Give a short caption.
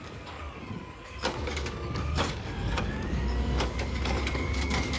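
Automated side-loader recycling truck working its lift arm: the engine revs up and down as the arm raises a wheeled bin, dumps it into the hopper and lowers it, with a whine that rises and falls with the revs and repeated clanks of bin and arm.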